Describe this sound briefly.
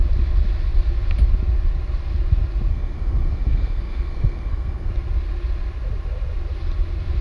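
Wind buffeting the microphone over the rush of water past a sailing catamaran's hulls as it moves through the waves at sea.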